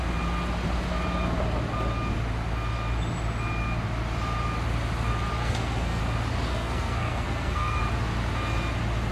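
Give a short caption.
Heavy diesel dump truck engines running.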